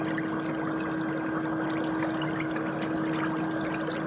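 Electric foot spa running with its bubble jets on: a steady motor hum under continuously churning, bubbling water.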